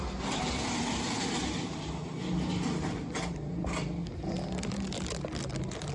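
A motor vehicle passing close by on the street: its noise swells within the first second and fades over the next two, with a steady low hum underneath and a few sharp clicks near the middle.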